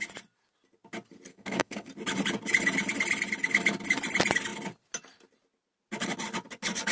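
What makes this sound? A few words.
file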